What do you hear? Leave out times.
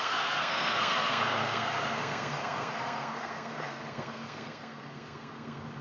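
A vehicle going by on the road.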